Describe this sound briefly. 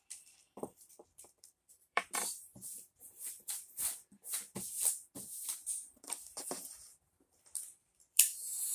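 Scratching, rubbing and tapping as vinyl wrap is worked onto a car interior trim piece with a small hand tool.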